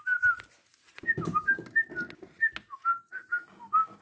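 A quick run of short, clear whistled notes stepping up and down like a little tune, with a few soft clicks and handling rustle among them.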